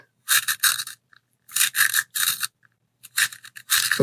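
Blackwing Two-Step Long Point hand sharpener, first stage: the blade shaving the wood of a pencil as it is twisted, making short dry rasping scrapes in ones and twos, roughly every second, with pauses between turns.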